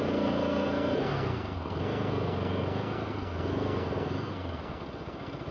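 Bajaj Pulsar RS200 motorcycle engine creeping in stop-and-go traffic. It revs briefly, falls back about one and a half seconds in, and settles into a low, steady idle.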